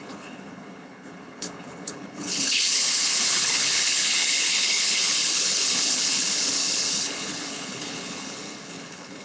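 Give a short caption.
Loud sizzling hiss as ladlefuls of rasam hit a small pan of hot tadka, the spices and garlic tempering in oil.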